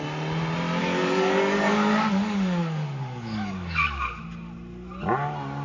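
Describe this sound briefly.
Suzuki Swift GTI race car's twin-cam four-cylinder engine revved hard under full throttle, its pitch rising and falling several times as the driver accelerates and lifts.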